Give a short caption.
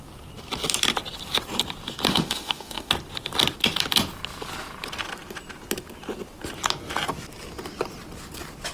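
Small plastic and metal parts clicking and tapping in the hands as push-button switches and their brass contacts are fitted onto a lamp's switch plate.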